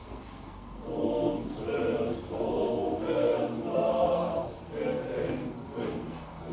funeral, choir, hot summer day.
Runkel, Deutschland